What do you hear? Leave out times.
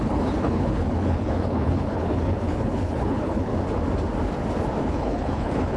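A tram car rolling along rails while a Unimog truck tows it, heard from inside the car.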